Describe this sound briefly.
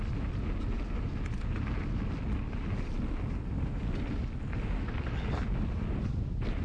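Wind buffeting the microphone over the steady rumble of a Merida Big Trail 500 hardtail mountain bike's tyres rolling on a gravel and dirt trail. Scattered knocks and rattles come from the bike jolting over bumps.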